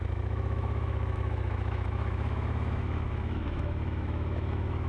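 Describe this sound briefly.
Harley-Davidson Sportster V-twin engine of an SC3 Adventure dual-sport motorcycle running under way at steady low-to-moderate speed, its pitch rising and easing slightly with the throttle.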